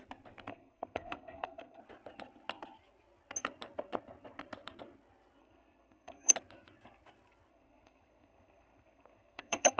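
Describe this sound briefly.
Dry multani mitti (fuller's earth) clay being crumbled by hand and crushed with a stone pestle in a stone mortar: clusters of crisp crunching and crackling, broken by a few sharp, ringing clinks of the pestle striking the mortar.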